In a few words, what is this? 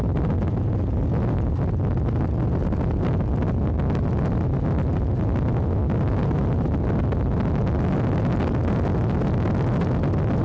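race truck engine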